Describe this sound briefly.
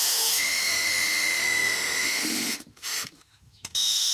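Cordless power tools working a thick timber beam.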